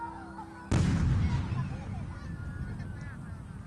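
A large aerial firework shell bursting high overhead: one sudden loud boom about a second in, its rumble rolling on and fading over the next seconds.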